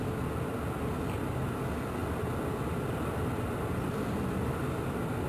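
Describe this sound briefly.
A steady, even rushing noise with a faint hum underneath, and no distinct knocks or clicks.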